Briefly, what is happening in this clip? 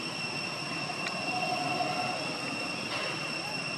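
A steady high-pitched whine over a haze of outdoor background noise.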